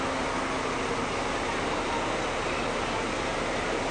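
Steady noise of heavy rain mixed with the hum of idling buses, an even wash with no distinct events.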